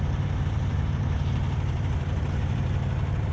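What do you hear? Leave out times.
Semi truck's diesel engine idling steadily, left running so the truck has power steering while it is winched free.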